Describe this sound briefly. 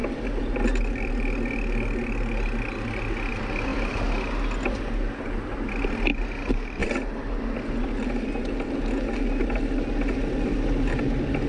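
Steady rushing road and wind noise of a bicycle ride, picked up by a GoPro Hero5 Black's microphone, with a strong low rumble that never lets up.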